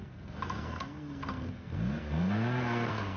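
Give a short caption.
Maruti 800's small three-cylinder petrol engine revved again and again, its pitch rising and falling about half a dozen times: the car is stuck and being driven hard to get it out.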